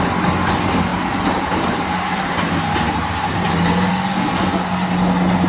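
Diesel engine of an eight-wheel tipper dump truck running steadily as the truck creeps forward with its body raised, dumping earth. A thin steady whine sits above the engine.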